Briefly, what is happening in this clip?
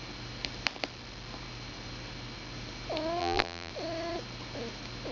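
A domestic cat meowing: a run of short calls.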